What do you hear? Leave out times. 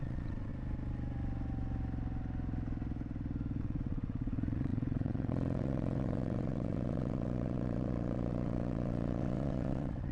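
Kawasaki Vulcan VN750 V-twin motorcycle engine running under way.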